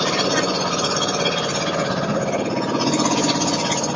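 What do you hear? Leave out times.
Motorboat engine running at a steady pitch, over the hiss of water rushing past the hull.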